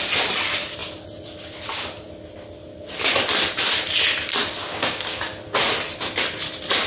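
Scattered light knocks, clicks and rustles of hands handling baking things at a worktop, with a faint steady hum underneath.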